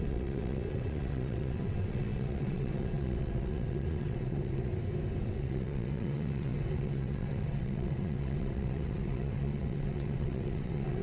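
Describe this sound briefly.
Caterpillar 973C track loader's diesel engine running steadily under working load, heard from inside the cab. The engine note rises and dips a little as the load changes.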